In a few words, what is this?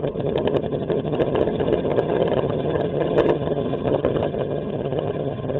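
air engine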